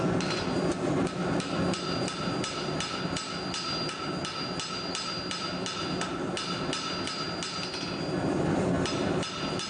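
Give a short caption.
Hand hammer striking hot steel bar stock on an anvil in rapid, steady blows, the anvil ringing with the strikes, forging a spatula. A steady rush from the gas forge's burner runs underneath.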